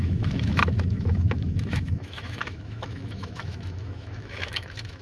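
Plastic clips and wiring-harness connectors clicking and rustling as retaining clips are worked off the back of a fuse box. A low steady hum underneath stops about two seconds in.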